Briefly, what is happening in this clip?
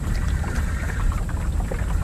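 Water lapping and splashing against the hull of a small boat, over a low uneven rumble, with scattered small knocks.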